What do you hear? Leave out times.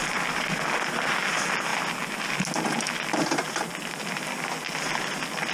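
Trek Roscoe 6 mountain bike's tyres crunching and crackling over a dirt and gravel trail on a slow uphill climb.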